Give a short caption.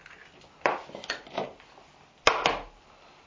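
Eggs being cracked by hand and the shells knocked and clinked against a ceramic bowl while the yolks are separated from the whites: a series of short, sharp clicks and knocks.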